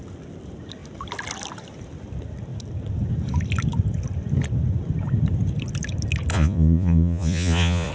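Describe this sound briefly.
Shallow seawater sloshing and splashing as a hand reaches in among seagrass to pick up spider conch shells.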